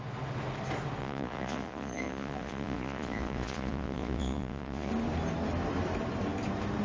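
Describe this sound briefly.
Vintage tram running on street track, heard from the cab. Its motors and gearing hum steadily while the wheels click and knock over rail joints and points.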